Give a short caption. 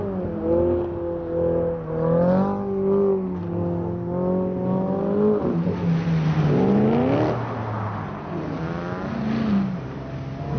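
Ferrari 488 GTB's twin-turbo V8 through an Akrapovič exhaust, revving up and falling back again and again as the car is drifted with wheelspin on a wet surface.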